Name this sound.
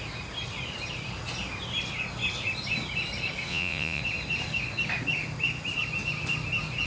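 chirping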